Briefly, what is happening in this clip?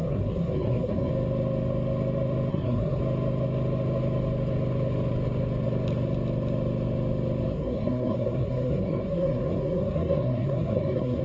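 Cruiser motorcycle engine running steadily while the bike is ridden along a winding road, heard from the bike.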